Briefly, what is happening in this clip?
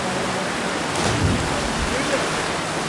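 Steady rush of creek water spilling over a granite rock slide into a pool.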